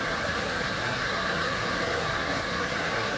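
Engine running steadily at constant speed: a continuous drone with a steady whine over it, unchanging throughout.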